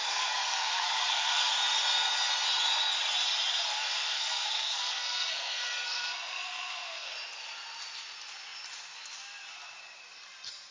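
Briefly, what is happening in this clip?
A large congregation cheering and clapping in a big hall.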